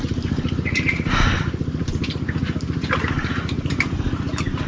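A small engine running steadily with a fast, even putter. A few light clicks and a brief rustle sit on top of it.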